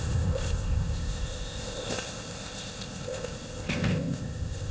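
A boot kicking a pickup truck's front tyre: a sharp thump about four seconds in, and another at the very end.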